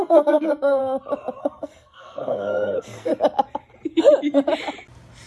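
A person laughing in a run of short bursts, after an exclaimed "oh" at the start; the laughter stops about a second before the end.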